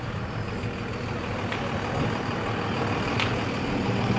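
A large vehicle's engine running steadily at idle, a low hum that grows a little louder near the end, with two faint clicks.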